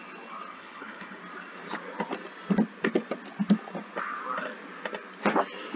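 Scattered clicks of a computer mouse and keyboard, about half a dozen sharp ones from the middle on, over faint room noise.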